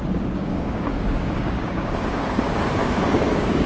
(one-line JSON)
{"title": "達仁溪橋, 南田 Daren Township - Close to the wave", "date": "2018-03-23 11:10:00", "description": "Close to the wave, Rolling stones\nZoom H2n MS+XY", "latitude": "22.26", "longitude": "120.89", "altitude": "5", "timezone": "Asia/Taipei"}